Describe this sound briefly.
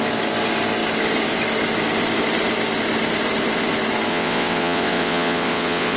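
Honda four-stroke outboard motor running steadily on test, its pitch wavering slightly now and then.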